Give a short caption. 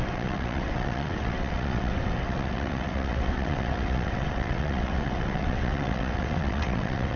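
TransPennine Express Class 185 diesel multiple unit pulling out of the platform.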